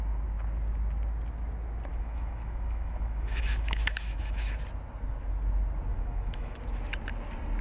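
Low rumbling handling and wind noise on the camera microphone, with a cluster of clicks and rustles about halfway through and a few more near the end.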